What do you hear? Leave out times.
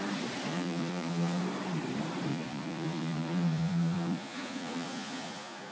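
Kawasaki stand-up jet ski engine running hard, its pitch rising and falling as the throttle is worked through tight turns, over the rush of spray.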